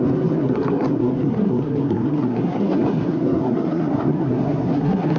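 Go-kart engines running steadily as the karts drive around the track, a dense, even engine drone close to the microphone.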